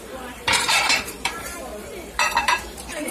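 A metal ladle clanking and scraping against a large iron wok of stew, in two short ringing bursts about a second and a half apart.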